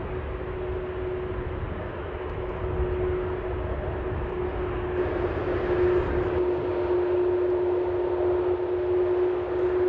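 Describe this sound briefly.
Airbus A330-200 jet engines running at taxi power: a steady whine over a low rumble.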